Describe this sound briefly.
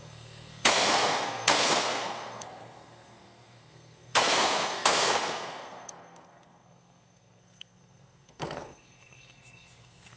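Glock 43 single-stack 9mm pistol fired as three double taps: six shots in three pairs.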